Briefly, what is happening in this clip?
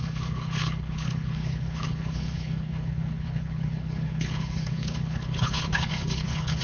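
Water sloshing and trickling as a plastic gold pan is swirled and dipped in a tub of water to wash off the light material.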